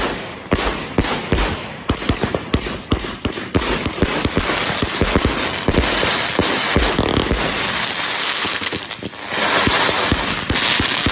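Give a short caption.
Neo 200-shot firework cake firing in rapid succession.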